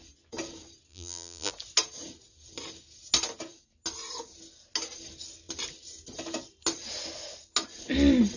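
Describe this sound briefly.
Metal slotted spatula stirring and scraping arhar (toor) dal as it dry-roasts in a steel kadhai: irregular metal-on-metal scrapes and clinks with the rattle of the dry lentils.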